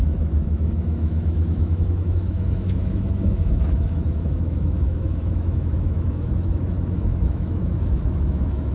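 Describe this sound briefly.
Steady low rumble of a car driving on a wet road, heard from inside the cabin, with a softer wash of noise above it.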